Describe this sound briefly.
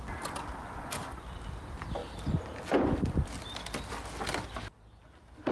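Freshly sawn English oak slabs being laid down on a stack: a series of sharp wooden knocks and thuds, about five.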